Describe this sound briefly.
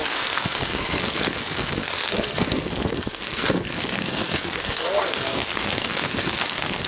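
Heavy rain pouring down steadily, hitting a tarp overhead and splashing on the surface of a lake.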